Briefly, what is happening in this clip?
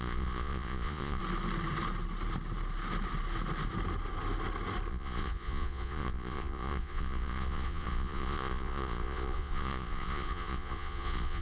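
Snowboard sliding over packed snow, heard through a camera mounted on the board itself: a steady scraping hiss of the base and edges on the snow, with wind rushing over the microphone.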